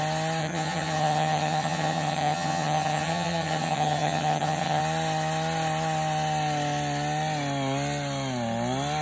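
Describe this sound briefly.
Chainsaw running steadily while cutting into a limb of a felled tree.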